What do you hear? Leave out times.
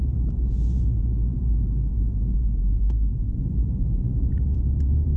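Steady low rumble of tyre and engine noise inside the cabin of a BMW M140i cruising on run-flat tyres.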